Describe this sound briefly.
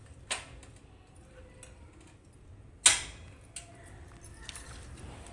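Light clinks and knocks of stainless-steel bowls and plates on a thali being handled.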